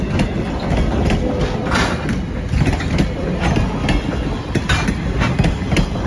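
Strasburg Rail Road passenger coaches rolling past at close range: a steady rumble of steel wheels on the rails, broken by irregular sharp clacks as the wheels pass over rail joints.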